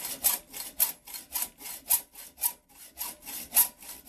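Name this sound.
hacksaw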